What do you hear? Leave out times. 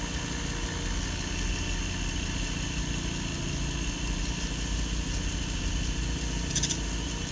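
Permanent-magnet washing machine motor running steadily on about 28 V, switched by a single MOSFET from a hall sensor, with a low steady hum.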